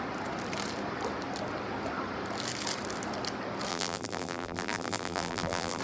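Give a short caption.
Plastic wrapping and paper and poly mailer packaging crinkling and rustling as items are handled, with small taps and clicks throughout.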